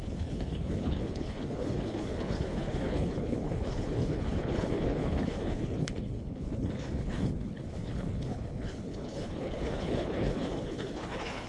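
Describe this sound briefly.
Wind buffeting the microphone of a helmet-mounted action camera over the rumble of mountain-bike tyres on a gravel trail at speed.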